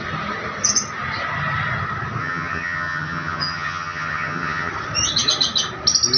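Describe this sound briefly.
Bornean white-rumped shama (murai Borneo) singing: phrase after phrase of clear whistles, quick trills and clipped chattering notes, with short pauses between them.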